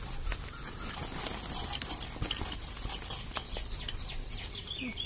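Irregular light clicks and taps as small fruits are handled in a perforated metal scoop, with a bird chirping a few times near the end.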